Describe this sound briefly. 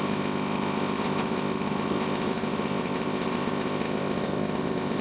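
Four-stroke glow engines of a large RC Cessna 337 Skymaster model (a push-pull twin) running on the ground.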